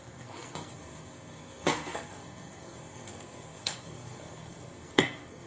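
Steel kitchen utensils clinking against an idli steamer: four sharp metallic clinks, the loudest about one and a half seconds in and near the end, over a steady low hiss.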